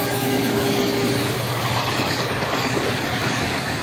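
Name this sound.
freight train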